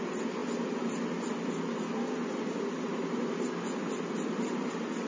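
Pencil scratching on paper in short, quick repeated strokes, several a second, over a steady background hiss.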